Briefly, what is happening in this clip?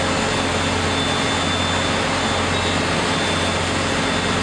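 Steady, even machinery noise with a constant low hum from a spring-coiling machine winding a red-hot steel bar into a coil spring; no separate knocks or clanks.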